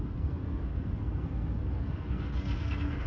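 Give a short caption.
Steady low engine rumble heard outdoors.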